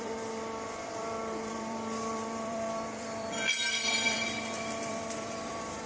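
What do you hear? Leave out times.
Steady hum of workshop machinery running.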